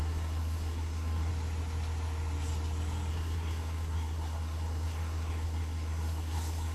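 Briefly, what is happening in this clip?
Rollback truck's engine idling steadily while its winch and tilted bed pull a truck up.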